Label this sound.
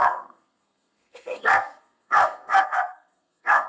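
dog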